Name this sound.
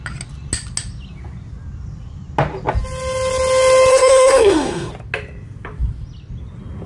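kitchen appliance motor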